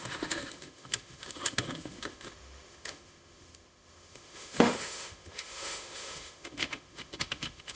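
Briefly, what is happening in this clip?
Handling noise from reassembling a DeWalt brushless cordless drill: irregular plastic clicks and knocks as the gearbox and chuck assembly are fitted into the housing, with rustling of gloved hands.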